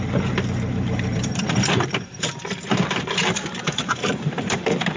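Inside a car, the low running hum drops away about one and a half seconds in, followed by a run of sharp metallic clicks and jangles.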